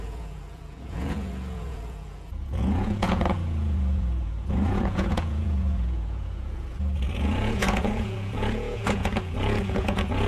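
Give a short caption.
Mercedes-AMG G63's twin-turbo V8 through an aftermarket sports exhaust, blipped and revved hard several times with rising and falling pitch, popping and crackling on the overrun.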